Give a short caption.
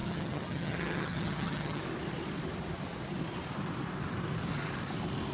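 Steady road traffic noise from passing vehicles: an even, continuous low rumble.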